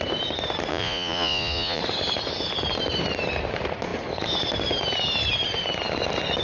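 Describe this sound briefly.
Fireworks going off in quick succession.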